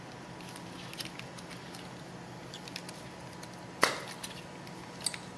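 Plastic wiring-harness connector being worked off an ignition coil pack: small clicks and rustles of handling, then a sharp snap a little past three and a half seconds in as it releases, and a smaller click about a second later.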